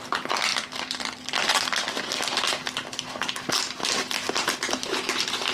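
A small kraft-paper bag crinkled and pulled open by hand: an irregular run of paper crackles and rustles.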